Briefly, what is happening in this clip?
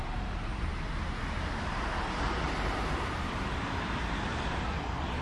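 Steady road traffic noise at a roadside bus stop, a continuous low rumble of vehicle engines running with no distinct passing or braking events.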